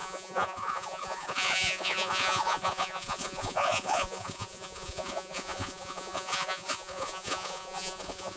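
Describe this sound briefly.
A flock of chickens clucking, many short overlapping calls.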